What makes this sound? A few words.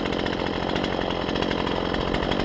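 chainsaw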